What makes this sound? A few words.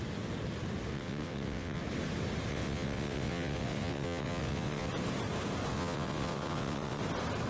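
wind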